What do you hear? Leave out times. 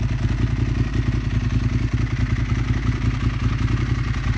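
Ducati Monster S4RS's 998 cc Testastretta L-twin idling steadily through its full aftermarket exhaust system.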